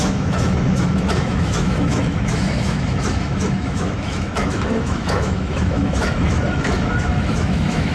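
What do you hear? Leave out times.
Railway passenger coaches rolling past at low speed: a steady rumble of wheels on rail, with irregular sharp clicks as the wheels cross rail joints.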